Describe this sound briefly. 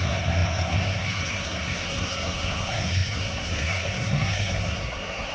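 Electric angle grinder running steadily as it sands rust off the steel chassis rails of a horse trailer.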